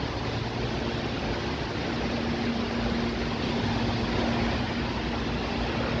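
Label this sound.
train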